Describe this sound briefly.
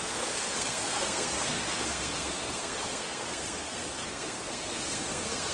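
Ocean surf.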